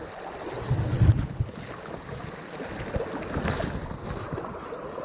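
Shallow stream riffle rushing over stones, a steady water noise, with a dull low thump about a second in.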